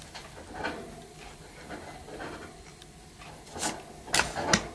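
Trading cards being handled: a sharp click right at the start, then a few soft clicks and rustles, with a small cluster of them about four seconds in as a card is taken away and the next picked up.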